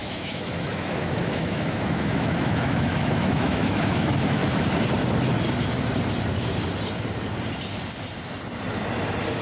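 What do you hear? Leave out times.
Double-stack intermodal well cars rolling past: steady rumble and clatter of steel wheels on the rails, with thin high-pitched wheel squeals coming and going.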